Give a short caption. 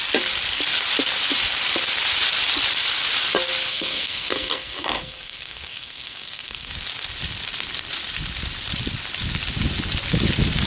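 Chilli and spice paste sizzling as it fries in hot oil in an aluminium wok. The sizzle starts suddenly as the paste drops into the oil, and a metal spoon stirs it.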